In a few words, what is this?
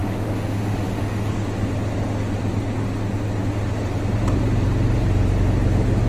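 vehicle engine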